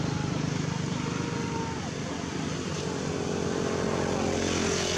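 A small engine, such as a motorcycle's, running steadily at an even speed, with faint voices in the background.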